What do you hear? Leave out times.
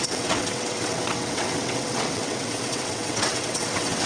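Tunkers sheet laminating machine running: a steady mechanical hum and rumble with irregular clicks and clacks from its feed mechanism and rollers as printed sheets go through.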